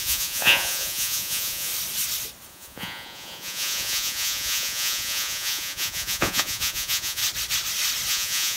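A hand rubbing homemade leather balm into a piece of leather: fast back-and-forth rubbing strokes with a soft scrubbing hiss. It pauses briefly about two and a half seconds in, then resumes.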